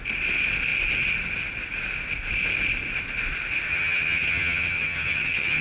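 Strong gusting wind buffeting the camera microphone, an uneven low rumble, with a steady high-pitched whistle running through it.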